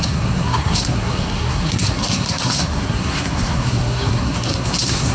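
Fillet knife slicing along a sea robin's body, giving scattered soft crackles and ticks as the blade cuts through skin and along the bones. A steady low hum runs underneath.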